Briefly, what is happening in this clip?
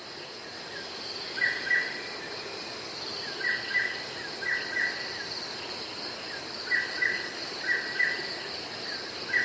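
Tropical rainforest ambience: cicadas keep up a steady, high-pitched drone.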